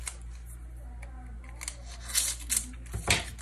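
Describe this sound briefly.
A foil hockey card pack wrapper being handled and torn open.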